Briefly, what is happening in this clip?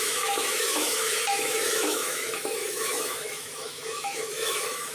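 Sliced tomatoes sizzling in hot oil in an aluminium pressure cooker while a wooden spatula stirs and scrapes them around the pan.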